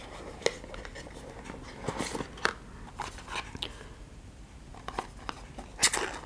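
Cardboard being handled: scattered clicks, scrapes and crinkly rustles as a small cardboard box is pulled out of an advent calendar compartment and its flaps are worked open. The loudest rustle comes about five and a half seconds in.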